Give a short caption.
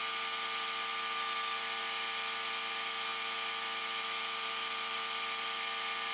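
An electric power tool motor running steadily with a whining, many-toned hum.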